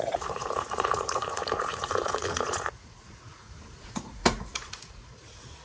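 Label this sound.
pouring liquid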